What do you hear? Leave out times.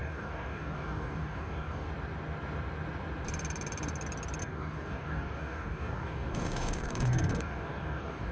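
Steady flight-deck noise of a Boeing 777-200ER in the climb: airflow and engine drone with a few faint steady tones.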